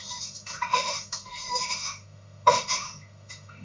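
Metal spoon scraping chili paste out of a glass jar: faint scraping for the first two seconds, then two short clinks nearly three seconds in.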